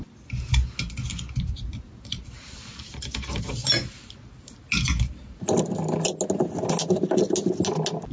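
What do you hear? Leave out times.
Aluminium beer can handled on a table, with sharp clicks and one loud knock as it is set down.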